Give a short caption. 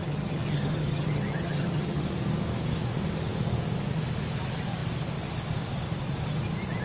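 Insects trilling: one high continuous buzz.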